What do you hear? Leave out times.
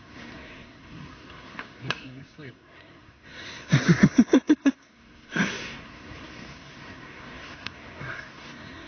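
Steady rustling of tall grass and ferns as a hiker with trekking poles pushes through dense undergrowth, with heavy breathing and a few sharp clicks.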